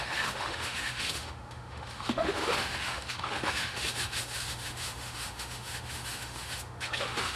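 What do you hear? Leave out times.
Hand scrubbing of algae off a rubber koi-pond liner, in repeated rasping strokes, with water splashing and sloshing around the legs of someone wading. A steady low hum runs underneath.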